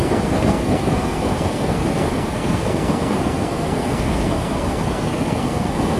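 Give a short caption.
Wind rushing and buffeting over the camera microphone on a Honda CB500X motorcycle at steady road speed, with the bike's parallel-twin engine running underneath.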